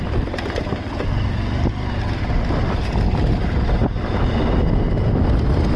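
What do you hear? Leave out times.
Motorcycle engine running steadily while riding over a rutted dirt track, with wind rumbling on the microphone.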